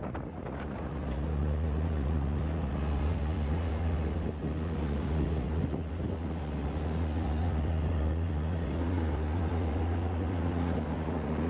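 Rolling noise and wheel clicks of an Indian Railways coach running, cut off after about a second and a half by the steady low hum of a standing train's diesel generator (power) car idling beside the platform.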